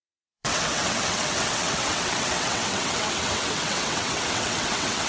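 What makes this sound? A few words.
waterfall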